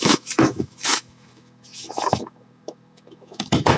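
Cardboard trading-card boxes being handled on a table: a run of short scrapes and taps, a quiet pause, then more quick scrapes near the end as a knife slits the seal on a box.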